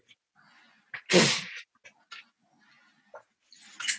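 One short, breathy burst from a person about one and a half seconds in, amid a few faint, short ticks.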